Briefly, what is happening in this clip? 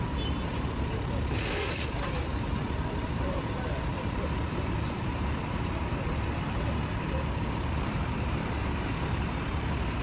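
Idling emergency vehicles and passing street traffic make a steady, low engine rumble.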